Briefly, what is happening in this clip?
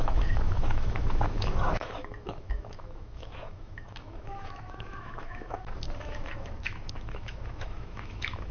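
Wet chewing and mouth clicks of a person eating rice biryani with her fingers, close to the microphone, over a steady low hum.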